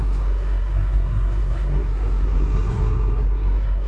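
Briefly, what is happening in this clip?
Diesel engine of heavy farm machinery running loud and close.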